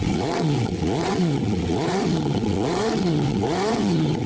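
Custom motorcycle's air-cooled Honda 750 engine being revved through a short open stub exhaust pipe, the throttle blipped about five times, roughly once a second, each rev rising and falling back.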